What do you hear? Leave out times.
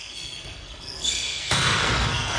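Volleyball rally in a large echoing sports hall: the ball being struck.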